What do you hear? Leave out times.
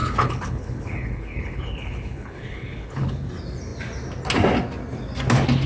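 Scattered knocks and clicks of hands handling a power cord against the open metal chassis of an old desktop computer.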